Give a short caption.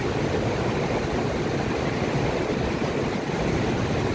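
Steady wash of surf breaking along a sandy Gulf beach, with an uneven low rumble underneath.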